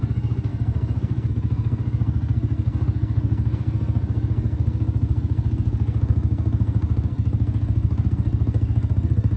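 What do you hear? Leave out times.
2014 Yamaha YZF-R125's single-cylinder four-stroke engine idling steadily through an aftermarket Akrapovic exhaust.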